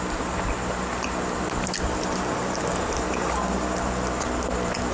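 Mouth sounds of eating grilled chicken off the bone: chewing and biting, with scattered sharp wet clicks and smacks over a steady low hum, the loudest smack near the end.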